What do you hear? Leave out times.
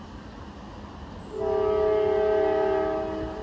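Diesel locomotive's multi-note air horn sounding the grade-crossing signal as the train approaches the crossing: long, long, short, long.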